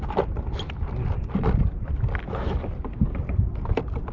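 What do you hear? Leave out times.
Irregular knocks and clatter on a fishing kayak over a steady low rumble.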